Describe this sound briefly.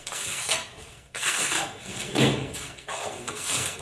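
Plastering trowel scraping a thin skim coat of cement adhesive over a reinforced ceiling in irregular strokes.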